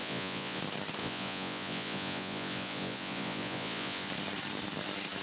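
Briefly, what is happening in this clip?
Tesla coil firing metres-long lightning arcs into the air: a loud, steady crackling buzz with a low hum beneath it.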